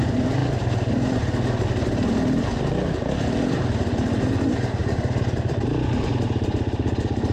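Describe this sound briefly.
Enduro dirt bike engines running continuously, their pitch rising and falling as the throttle is worked over rough ground.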